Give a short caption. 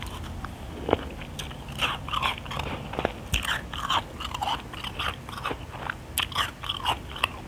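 Shaved ice being crunched and chewed in the mouth, quietly.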